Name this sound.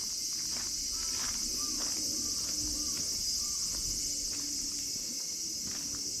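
footsteps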